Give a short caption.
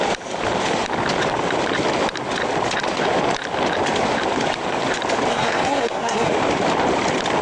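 Heavy rain and wind in a downpour: a steady, loud hiss of rain with gusts buffeting the microphone.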